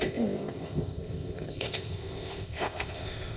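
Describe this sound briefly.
A few sharp metal knocks and clicks from the steel firebox door and handles of an Oklahoma Joe's Highland offset smoker being worked.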